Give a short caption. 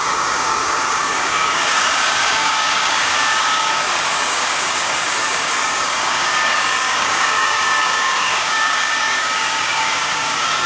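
The 1983 Chevrolet Kodiak C70 fire truck's 6.0-litre V8 gasoline engine running steadily.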